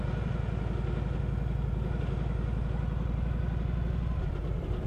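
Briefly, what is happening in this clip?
Harley-Davidson Panhead V-twin engine, its carburettor freshly adjusted, idling steadily.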